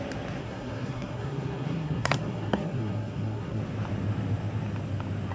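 Plastic screw cap on an engine-oil bottle being twisted open, giving a few sharp clicks and cracks as its seal gives way, the loudest a little over two seconds in. A steady low hum runs underneath.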